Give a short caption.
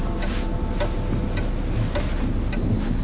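A mechanical clock ticking steadily.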